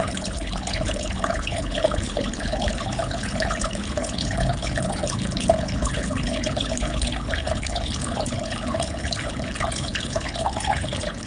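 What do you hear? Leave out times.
Aquarium water bubbling and trickling steadily, with many fine crackles of bursting bubbles and a continuous wavering gurgle.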